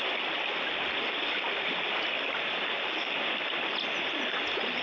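Steady rush of shallow river current flowing over a gravel bed, an even hiss of moving water with no break.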